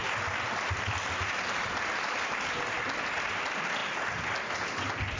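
Audience applauding steadily in a lecture hall.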